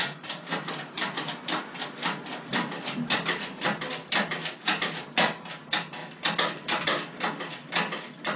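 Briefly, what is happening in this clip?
Rapid metallic clicking of a hand-worked ratchet.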